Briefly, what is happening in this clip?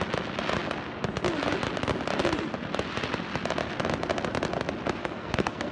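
Many fireworks and firecrackers going off at once.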